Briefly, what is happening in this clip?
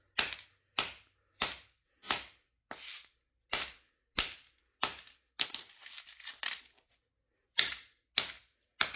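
Hammer blows on a smashed LG Nexus phone.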